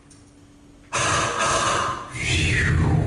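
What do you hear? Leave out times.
Alto saxophone played with extended breath techniques.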